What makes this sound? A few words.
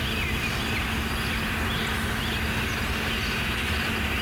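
steam locomotive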